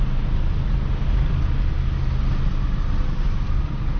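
Toyota Hilux Vigo pickup on the move, its engine and road noise heard from inside the cab as a steady low drone.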